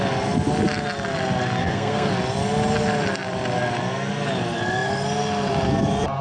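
Petrol brush cutter running while cutting long grass, its engine pitch wavering up and down as the throttle and load change.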